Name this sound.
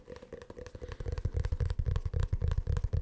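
tapping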